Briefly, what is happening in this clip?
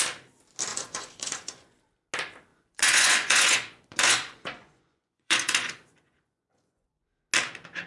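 Sugared almonds (confetti) clicking and clattering against a clear plexiglass box and each other as they are dropped in one by one. The clicks come in quick runs with short pauses between them.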